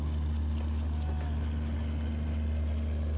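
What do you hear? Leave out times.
WDM-3A diesel-electric locomotive idling, a loud steady low drone with a constant hum.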